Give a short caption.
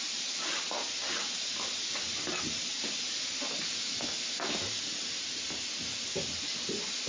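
A steady hiss, with irregular soft taps and pats as a round of dough is pressed and worked by hand on a cloth-covered board.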